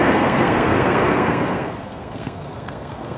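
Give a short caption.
A vehicle passing along the road, its engine hum giving way to tyre noise that swells and fades.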